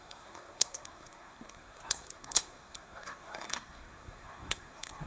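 Boiled shellfish shell being cracked and peeled apart by hand: a series of sharp snaps and crackles, about half a dozen loud cracks with smaller crackling between them.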